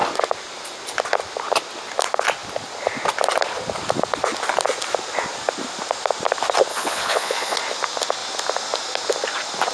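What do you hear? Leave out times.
Footsteps on a paved driveway: an uneven run of short, sharp steps and scuffs.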